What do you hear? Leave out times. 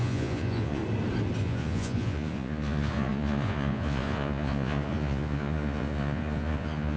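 Double-stack intermodal container well cars of a Union Pacific freight train rolling past close by: a steady rumble of steel wheels on rail, with scattered clicks and clacks over the rail joints.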